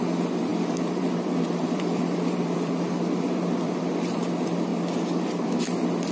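Steady low hum and hiss of background room noise, with a few faint clicks from a new deck of playing cards being fanned and sorted in the hands.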